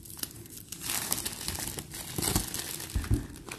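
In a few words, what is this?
plastic wrap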